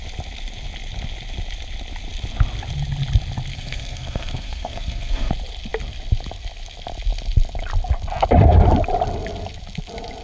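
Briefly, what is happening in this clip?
Underwater ambience heard through a camera housing.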